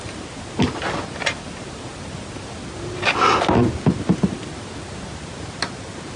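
Light clicks and knocks of a hot glue gun and fabric flower pieces being handled on a table, with a short cluster of knocks and rustling about halfway through, the loudest part.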